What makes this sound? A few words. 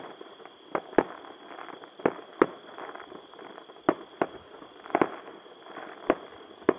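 fireworks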